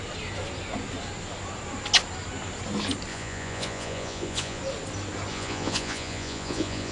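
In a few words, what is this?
footsteps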